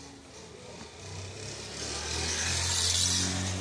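A motor vehicle going past: engine hum and road noise build up from about a second in and are loudest near the end.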